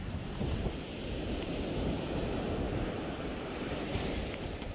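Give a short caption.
Strong wind buffeting the microphone over surf breaking and washing on a sandy beach.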